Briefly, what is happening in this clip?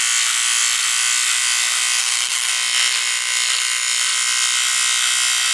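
Silvercrest SMT 3 A1 battery precision trimmer running steadily with a high-pitched buzz, its sideburn-trimming head cutting hair on the back of a hand.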